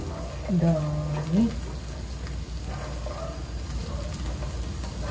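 Cubed tofu and vegetables sizzling in a nonstick frying pan while being turned over with a spatula.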